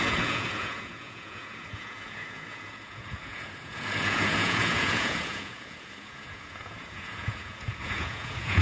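Rushing wind noise on the microphone of a camera aboard a hovering rescue helicopter, swelling loudly at the start and again about halfway through, with a few bumps and knocks near the end.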